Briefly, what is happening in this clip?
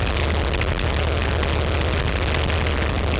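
Quad bike (ATV) engine running steadily on the move, a constant low hum under a dense rushing noise, heard through a helmet-mounted GoPro.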